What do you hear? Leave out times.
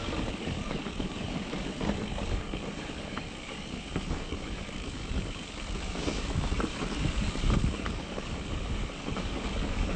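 Mountain bike riding over a rocky trail.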